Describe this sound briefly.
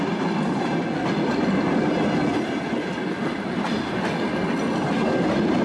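Unpowered DR1A diesel-train trailer cars rolling past on their bogies, with the wheels clicking over rail joints in an irregular clickety-clack.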